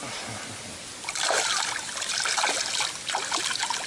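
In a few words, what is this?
water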